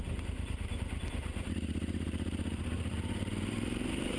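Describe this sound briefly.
Yamaha XT1200Z Super Ténéré's parallel-twin engine running under way, heard through an open-backed camera housing with a heavy low rumble.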